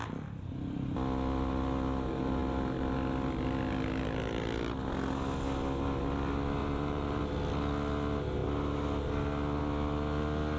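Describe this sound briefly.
Yamaha WR155R's single-cylinder engine revving up under acceleration.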